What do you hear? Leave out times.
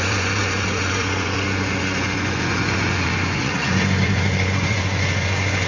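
Diesel engine of a CAT hydraulic excavator running steadily.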